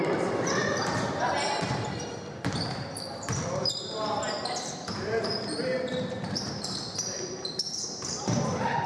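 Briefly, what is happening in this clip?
Live basketball play in an indoor gym: a basketball bouncing on the hardwood court amid the shouts and calls of players and coaches.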